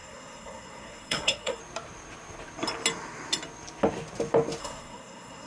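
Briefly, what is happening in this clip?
Steel hand tools and small metal parts clinking and tapping against the cast-iron lathe saddle and taper attachment as a wrench is worked on its fittings. The clinks are sharp and scattered, a few early on.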